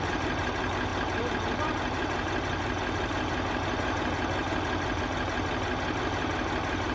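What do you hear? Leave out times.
Portable band sawmill running.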